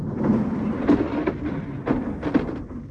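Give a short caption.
Lake ice cracking and booming.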